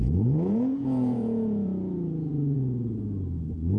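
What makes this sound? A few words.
car exhaust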